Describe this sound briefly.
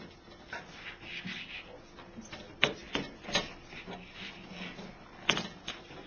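Scattered sharp clicks and knocks from hands handling the autoclave's sheet-metal cabinet, about five in all.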